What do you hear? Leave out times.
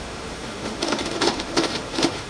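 Runs of small sharp clicks and ticks from the bracket screws of a ceiling-mount dome camera being turned tight by hand, in three bursts separated by pauses.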